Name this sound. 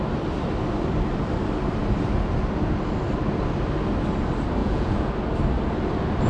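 road traffic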